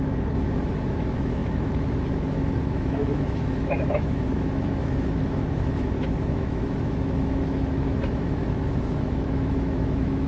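Steady low rumble and hum of a tanker's engines and machinery with the ship under way, holding an even level throughout.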